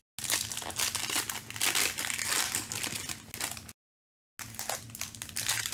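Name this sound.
foil wrapper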